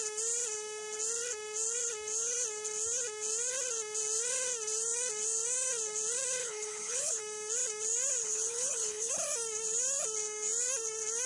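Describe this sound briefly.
Pneumatic air scribe buzzing at a high steady pitch with a strong hiss of air, chipping the rock matrix away from a trilobite fossil.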